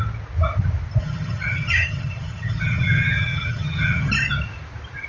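Small birds chirping in short, scattered calls over a faint low rumble.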